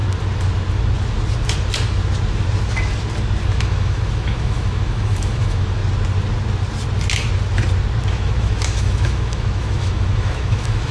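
Saluyot (jute mallow) leaves being plucked from their stems by hand into a plastic colander, with scattered crisp snaps and leafy rustles, over a steady low hum.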